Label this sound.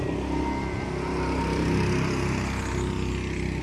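go-kart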